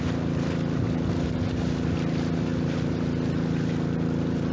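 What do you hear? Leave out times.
Long-tail boat's engine running steadily under way, one even droning note.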